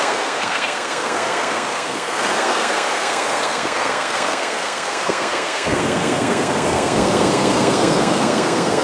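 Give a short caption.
Surf breaking and washing up a sandy beach, with wind buffeting the microphone.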